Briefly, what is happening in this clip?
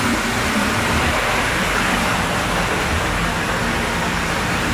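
Hornby OO gauge Class 47 model locomotive hauling five coaches round an oval of track: a steady whir of the motor and wheels running on the rails.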